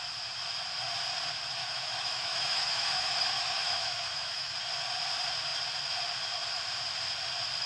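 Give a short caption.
Motorcycle on the move, heard through its onboard camera as a steady rush of wind, road and engine noise with a thin high tone on top, growing louder through the stretch.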